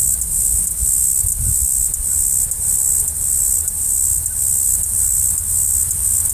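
Insects chirping in a high, evenly pulsing drone that repeats a few times a second, over a low rumble of wind on the microphone.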